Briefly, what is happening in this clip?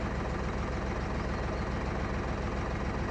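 Tractor engine idling steadily with an even, rapid low pulse, powering the hydraulics of a trailed bale wrapper as its loading arm lifts.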